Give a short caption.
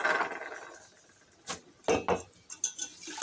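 Wire whisk beating a thin sugar, pastry-cream-powder and milk mixture in a stainless steel bowl: the tines clink and scrape rapidly against the metal.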